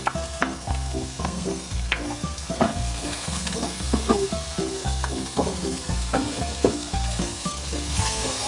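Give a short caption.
Washed kimchi and chopped green onions sizzling in a nonstick wok while a spatula stirs and scrapes through them, with frequent short clacks of the spatula against the pan.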